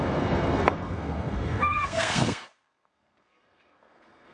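Steady rush of surf and wind on a beach while a stick rocket's fuse burns and sparks, with a short voiced call about two seconds in and a louder rushing burst just after. The sound then cuts off abruptly, and a faint hiss slowly rises.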